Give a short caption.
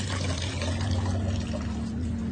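Water dripping and trickling in irregular spells as a steel strainer lifts soaked chana dal out of a metal tub of water and the water drains back through the mesh.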